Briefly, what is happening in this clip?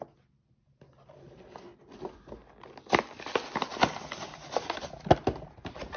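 Plastic toy packaging being torn open and handled by hand: a clear plastic blister pulled from its cardboard card and the clear plastic bags around the figures crinkled.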